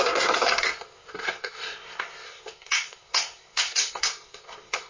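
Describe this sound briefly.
Sharp clicks and taps from a hand handling a stainless-steel electric kettle.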